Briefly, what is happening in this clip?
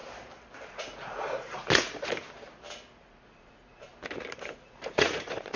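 Handling noise on a camera held close: scattered knocks, clicks and rubbing.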